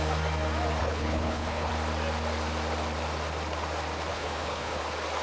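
Fast, muddy floodwater rushing over a shallow flooded crossing and breaking around the legs of people standing in it: a steady, loud rush with a low rumble underneath.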